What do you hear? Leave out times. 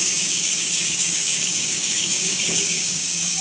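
Toilet paper roll rewinder running steadily with a continuous high hiss and low hum.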